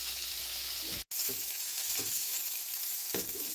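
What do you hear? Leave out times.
Devilled chicken and peppers sizzling in a frying pan, with the stove just turned off.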